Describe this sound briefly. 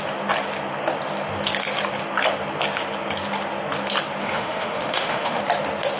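A Samoyed and a Golden Retriever biting and tearing a stalk of fresh celery: irregular crisp crunches and snaps as the stalk and leaves are torn.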